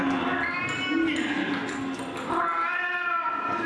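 Drawn-out, meow-like wailing calls, several in a row, each gliding up and down in pitch; the loudest starts about two and a half seconds in.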